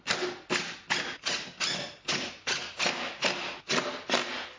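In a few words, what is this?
power driver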